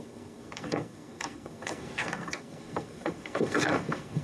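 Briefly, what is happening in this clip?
Plastic clicks and knocks of a Grundig FineArts CD11 CD player's disc tray mechanism being cycled and worked by hand, at irregular intervals, with a small tray motor running at times. The tray is not moving properly.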